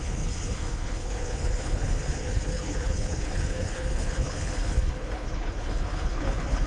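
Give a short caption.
Wind rushing over the camera's microphone and tyre noise on wet asphalt as a mountain bike coasts fast downhill, with a faint steady hum underneath.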